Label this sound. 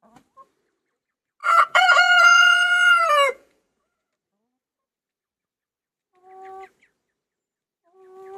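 rooster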